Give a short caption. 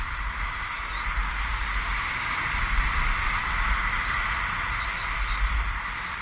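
Skis sliding and scraping over the snow of the piste during a descent, heard as a steady hiss, with wind buffeting the helmet-mounted GoPro's microphone as a gusty rumble.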